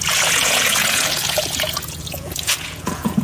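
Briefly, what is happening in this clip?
Water trickling and splashing back into a metal pot as handfuls of chopped radish leaves are lifted out of their washing water, in three spells, with a few light knocks between them.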